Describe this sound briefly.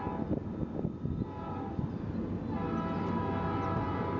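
Diesel locomotive air horns of the train's lead SD40-2s sounding a long chord blast, a pause.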